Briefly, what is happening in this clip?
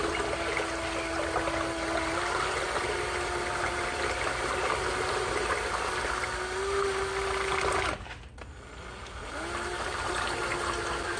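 Power drill spinning a paint-mixer paddle in a bucket of water, churning the liquid while soluble humic acid powder is mixed in; the motor whine shifts in pitch as the trigger is eased and squeezed.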